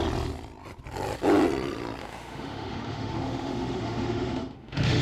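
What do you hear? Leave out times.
Sheep bleating.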